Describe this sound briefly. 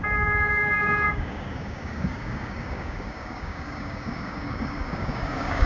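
Bombardier Flexity 2 tram approaching and passing close by.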